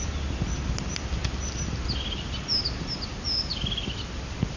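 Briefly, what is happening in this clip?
Small songbirds chirping: short, high, thin notes and brief warbling phrases scattered throughout, over a low steady rumble.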